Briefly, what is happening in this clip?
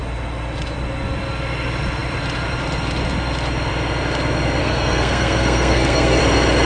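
Container freight train passing close by.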